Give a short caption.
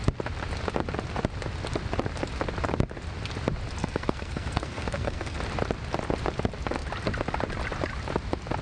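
Heavy rain falling steadily in a forest, thick with many sharp close drop hits.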